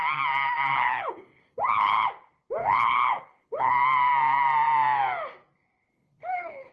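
A child's high-pitched voice screaming: a long scream, two short ones, another long scream, then a brief falling cry near the end.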